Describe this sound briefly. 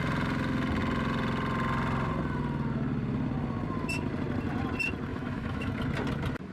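Single-cylinder diesel engine of a two-wheel power tiller running steadily under load as it hauls a loaded trailer through mud, with a knocking beat.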